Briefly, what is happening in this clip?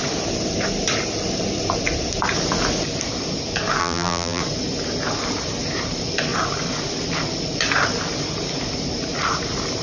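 Peanuts frying in hot oil in a pan while being stirred constantly: a steady sizzle with irregular clicks and scrapes of the stirring against the pan. The peanuts are close to done.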